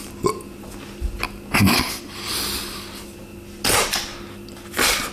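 A man gagging and retching on a mouthful of tripe: about four short heaves one to two seconds apart, an involuntary gag reflex at the food's texture.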